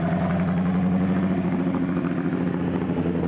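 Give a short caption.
Formula Offroad car's engine idling.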